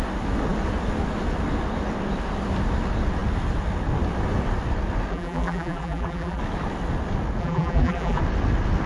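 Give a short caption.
Wind rushing over an action camera's microphone while riding a bicycle, a steady low rumble.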